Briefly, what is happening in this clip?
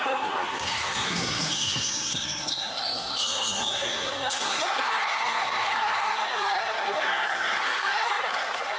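Basketball game sounds in a large gym: a basketball bouncing on the hardwood floor amid players' voices, echoing in the hall.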